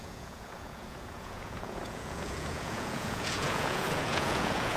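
Wind rushing over the microphone above the low rumble of the 2022 Toyota Tundra pickup off-roading; the rushing grows louder about halfway through.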